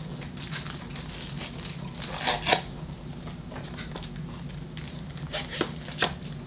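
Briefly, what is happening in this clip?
Packaging of a trading-card hanger box being torn open and crinkled, with scattered sharp snaps and taps as it and the cards are handled.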